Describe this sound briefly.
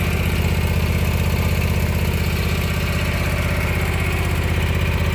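The engine of a 2011 Toro Grand Stand stand-on commercial mower running steadily at idle, a constant low hum.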